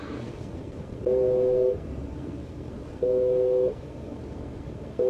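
Outgoing phone call ringing over a speakerphone: three short steady two-tone beeps, about two seconds apart, while the call waits to be answered.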